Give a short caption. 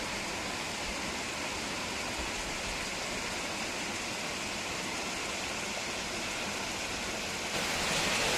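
Small rocky waterfall pouring and splashing steadily.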